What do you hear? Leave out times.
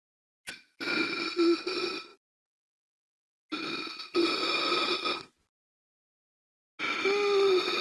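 A person gasping for air.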